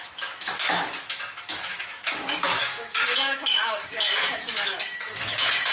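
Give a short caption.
Irregular metallic clanks and knocks as a Jeep 4.0L straight-six engine, hanging from an engine hoist on its chain, is wrestled out of the engine bay past the control arm and exhaust.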